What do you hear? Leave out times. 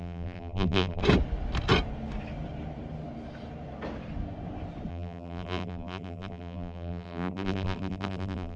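Hand work on a tiled roof: clay roof tiles and tools knocking, clinking and scraping as the tiles are handled, with several sharp knocks in quick clusters.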